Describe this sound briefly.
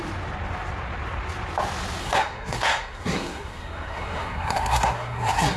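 Kitchen knife chopping onion on a wooden cutting board.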